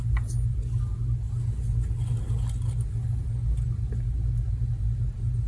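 Steady low background rumble, with a few faint clicks as the laptop is handled and switched on.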